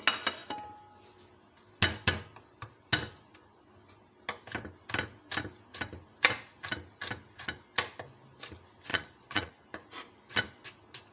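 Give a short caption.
Kitchen knife chopping garlic on a wooden cutting board.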